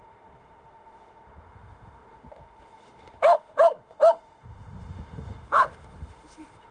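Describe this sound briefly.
Dog barking during play.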